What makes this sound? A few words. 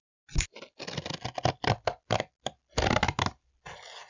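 cutting blade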